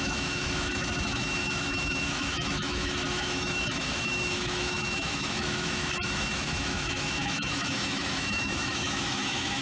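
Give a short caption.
Yoder W-20 tube mill running, forming and welding steel tube.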